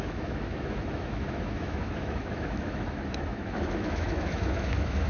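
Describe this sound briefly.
Two diesel locomotives, a TEM2 leading, pulling a freight train away at low speed.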